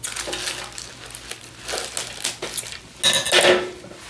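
Gift wrapping and metallic ribbon crinkling and rustling as they are worked at by hand to open a package, with small scattered clicks and the loudest crinkle near the end.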